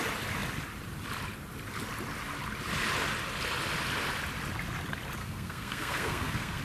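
Small waves lapping in soft surges about every three seconds, over a steady low rumble.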